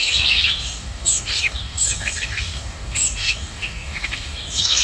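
Birds chirping and calling: rapid high trills at the start and again near the end, with short downward-sweeping notes in between, over a low steady rumble.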